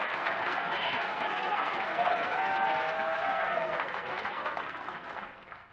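Audience applauding, with a few voices audible through the clapping; the applause dies away near the end.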